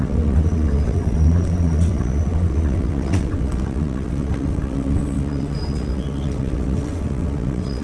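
Steady low rumble of a moving coach's engine and tyres heard from inside the passenger cabin, with one faint click about three seconds in.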